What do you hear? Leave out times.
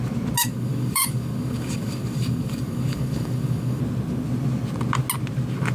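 Toy squeaker insert for a stuffed animal squeaking as it is squeezed in the hand.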